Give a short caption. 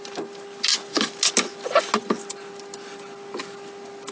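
Small steel parts of a Myford ML10 lathe tailstock clicking and clinking as they are handled and fitted together by hand during assembly.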